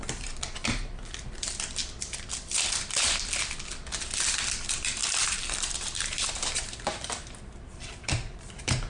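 A foil trading-card pack wrapper crinkling and tearing as it is pulled open, with a sharp rip about three seconds in, among the rustle of cards being handled.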